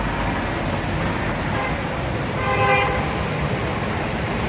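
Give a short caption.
Steady street traffic noise.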